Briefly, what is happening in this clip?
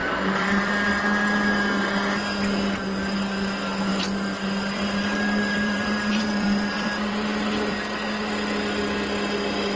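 Electric meat grinder running steadily with a constant motor hum as pike fillet is fed through it and ground into mince.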